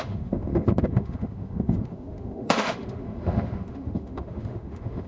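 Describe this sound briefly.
Pistol fire: about eleven single shots at an irregular pace, some in quick pairs and one quick run of three, each with a short ringing tail.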